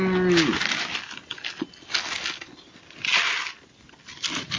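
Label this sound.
sheep eating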